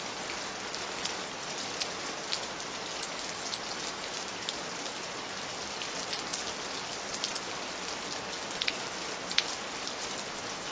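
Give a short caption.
Rain falling steadily on a grass lawn and wet stone paving slabs: an even hiss with many scattered, sharper drop splashes.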